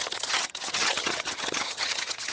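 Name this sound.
plastic wrapper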